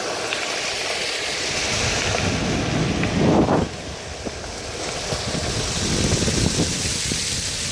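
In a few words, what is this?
onewheel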